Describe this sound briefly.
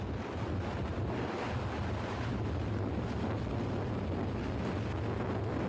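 Mi-26 heavy-lift helicopter hovering low overhead while lowering an underslung load: a loud, steady rush of rotor noise with downwash buffeting the microphone.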